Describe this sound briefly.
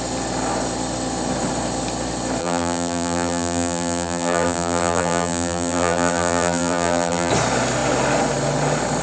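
Glassworking bench torch burning with a steady hiss as the glass is worked in the flame, over a faint low hum.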